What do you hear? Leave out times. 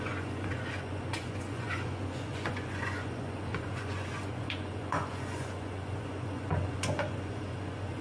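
Whole spices (a bay leaf, cinnamon stick and cardamom) gently sizzling and crackling in hot oil in a karahi, over a steady low hum.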